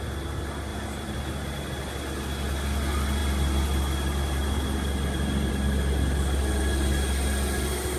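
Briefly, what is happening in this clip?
Class 158 diesel multiple unit pulling away.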